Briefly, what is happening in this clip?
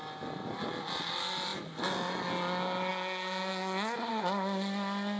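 Rally car engine running hard at high revs, its pitch held steady.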